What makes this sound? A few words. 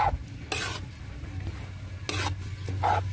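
wok stirring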